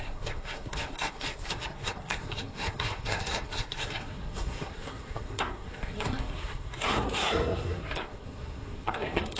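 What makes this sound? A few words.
ratchet wrench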